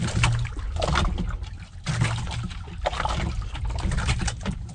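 Water lapping and sloshing against the hull of a wooden outrigger fishing boat in uneven splashes, over a low hum.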